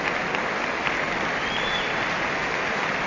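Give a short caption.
Large concert-hall audience applauding.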